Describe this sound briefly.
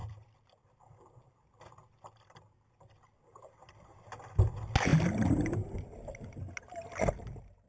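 A sea kayak capsizing.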